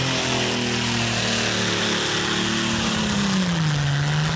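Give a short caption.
Car engine revving hard during a burnout.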